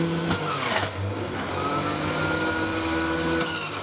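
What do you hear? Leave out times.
Electric juicer motor running, its whine dropping in pitch each time a piece of peeled sweet lime is pushed down the chute and rising back as the fruit is shredded.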